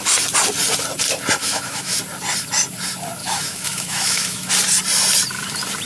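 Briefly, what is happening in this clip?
Sticks and a metal wok knocking and clattering as they are set over a crackling wood fire.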